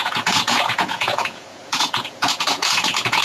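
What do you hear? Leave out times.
Typing on a computer keyboard.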